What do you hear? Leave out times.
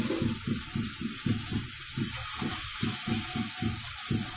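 Rasgullas shallow-frying in ghee in a nonstick frying pan, sizzling and crackling steadily as they brown and are turned over.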